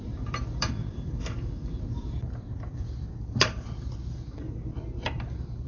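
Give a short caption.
Irregular sharp metal clicks and clanks of vise grips and a pry bar working against a truck drum brake's shoes and return spring while the spring is stretched into place, a few of them louder knocks, over a low steady rumble.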